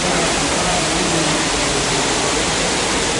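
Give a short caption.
Steady rushing of water jets and bubblers churning an indoor thermal pool.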